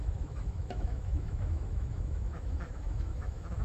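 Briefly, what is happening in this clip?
Chickens giving short, quiet calls as they move among scattered scratch grain, over chirping insects and a low rumble.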